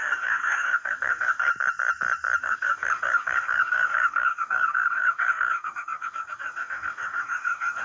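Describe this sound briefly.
Frogs calling in a continuous chorus of rapid, pulsed croaks.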